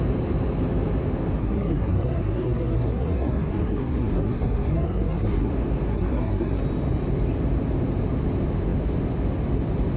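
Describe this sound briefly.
Steady airliner cabin noise in flight: the even drone of the jet engines and rushing air, heaviest in the low end, with faint steady tones running through it.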